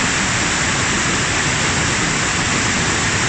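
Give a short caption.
Waterfall cascading down a steep bed of boulders: a steady, even rush of water with no break or change.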